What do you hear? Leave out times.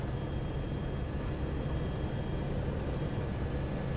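Cabin noise of an AS350 B3 Écureuil helicopter in cruise flight: a steady rumble of the rotor and Turbomeca Arriel turboshaft engine, with a constant high-pitched turbine whine over it.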